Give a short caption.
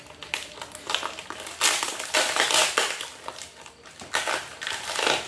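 Plastic wrapping and packing tape crinkling, rustling and tearing in irregular bursts as a parcel is picked and cut open by hand.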